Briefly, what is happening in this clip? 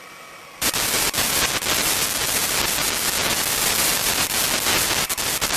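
Loud crackling static from electrical interference in the camera's audio.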